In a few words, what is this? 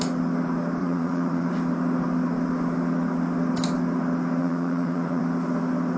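hum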